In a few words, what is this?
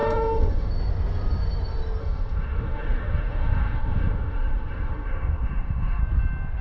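train horn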